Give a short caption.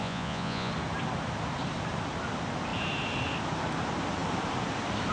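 Steady outdoor background noise: wind on the microphone over a low, even hum.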